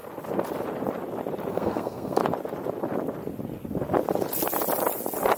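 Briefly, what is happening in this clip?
Wind buffeting the microphone in uneven gusts, with scattered small taps and knocks throughout.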